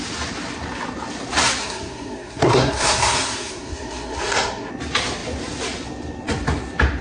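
Plastic wrapping rustling and crinkling as a glass pot lid and a large pot are unwrapped, with a single loud clank of cookware about two and a half seconds in and a couple of lighter knocks near the end.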